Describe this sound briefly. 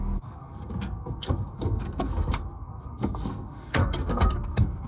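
Sharp metal clicks and clanks as a boat trailer's coupler and safety chains are hooked to a vehicle's hitch.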